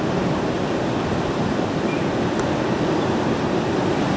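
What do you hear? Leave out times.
Steady rush of surf breaking on a rocky shore.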